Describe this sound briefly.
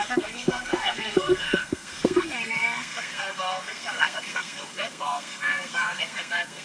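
High-pitched voices talking and calling out, unclear words.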